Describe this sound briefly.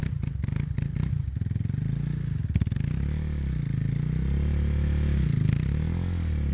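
2008 Yamaha Raptor 350 ATV's single-cylinder four-stroke engine revving up and down again and again as the quad spins and drifts in snow.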